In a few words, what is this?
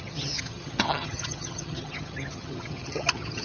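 ambience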